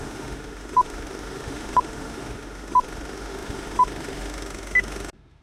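Countdown beeps: five short beeps one second apart, then a single higher-pitched final beep, over a steady hiss that cuts off sharply just after. A sync countdown marking the start of playback.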